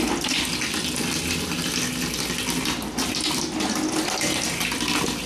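Kitchen tap running steadily into a stainless steel sink while hot dog sausages are rinsed under the stream by hand, with small irregular splashes.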